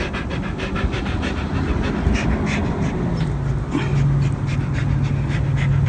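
Samoyed dog panting, rapid and even at first, then looser and more irregular. A steady low hum comes in about three and a half seconds in.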